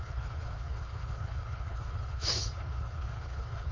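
Homemade Bedini energizer pulse motor running steadily: a low hum from the spinning rotor and pulsed coils, with a fainter higher tone above it. A short hiss comes about two and a half seconds in.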